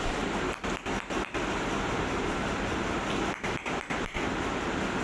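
Steady background hiss that cuts out briefly a few times, around one second and again around three and a half seconds in; no parrot calls are heard.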